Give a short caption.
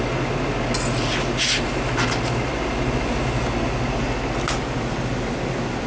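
Metal kitchen utensils clinking and knocking against boards and containers a few times.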